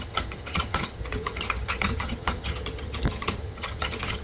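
Typing on a computer keyboard: a run of quick, irregularly spaced key clicks.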